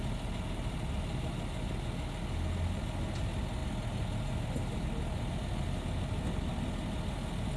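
Engine of a utility maintenance truck with a raised work platform, idling steadily.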